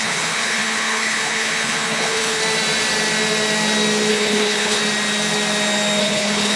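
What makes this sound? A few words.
orbital sander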